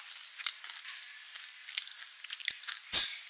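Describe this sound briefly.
Close-miked chewing of crunchy food: a run of small clicks and crackles from the mouth.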